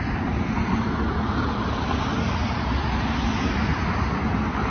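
Steady low rumble of distant engines, with a broad hiss over it.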